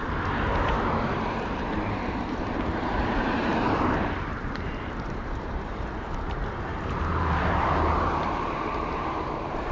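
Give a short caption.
Two cars passing one after the other, their tyre noise swelling and fading, over a steady low wind rumble from riding.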